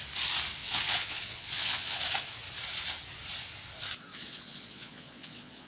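Rustling footsteps through dry vegetation, about two a second. After about four seconds they stop and only faint scattered ticks remain.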